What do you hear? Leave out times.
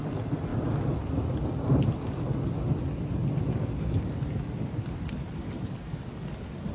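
Heavy rain falling steadily.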